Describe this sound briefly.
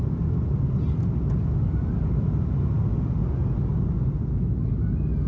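Cabin noise of an Airbus A330-200's two Pratt & Whitney PW4168A turbofans at takeoff power during liftoff and initial climb: a loud, steady, deep rumble heard from inside the cabin.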